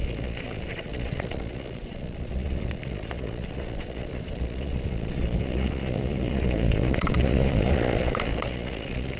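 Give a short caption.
Mountain bike ridden over a dirt forest trail, heard from a helmet-mounted camera: wind rumble on the microphone along with tyre and frame rattle.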